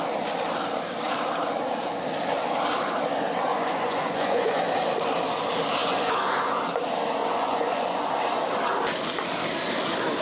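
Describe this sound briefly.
Abalone and conch grilling in butter, a loud steady sizzle.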